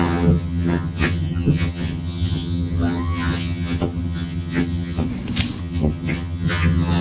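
A young kitten gives one faint, arching meow about halfway through, with a few fainter short high mews around it. A soft low thump comes just at the start.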